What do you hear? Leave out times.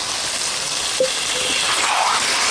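Water poured into a hot metal wok of chicken and potato curry, hissing and sizzling in the hot oil and spices. A flat metal spatula stirs through it, clicking against the pan now and then.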